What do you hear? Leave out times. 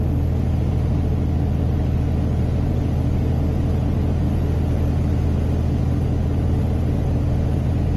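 Steady engine and road noise of a vehicle driving at an even speed, a constant low drone with no changes.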